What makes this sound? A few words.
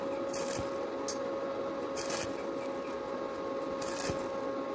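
arc welding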